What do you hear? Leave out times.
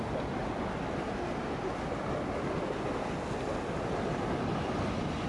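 Steady rush of storm wind and sea surf, with the wind buffeting the microphone in a low, fluttering rumble.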